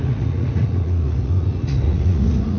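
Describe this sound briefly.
ADL Enviro400 MMC double-decker bus heard from inside.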